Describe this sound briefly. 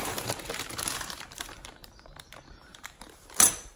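Brown packing paper and plastic bags rustling and crinkling as hands rummage through a bag of plumbing fittings, in several bouts.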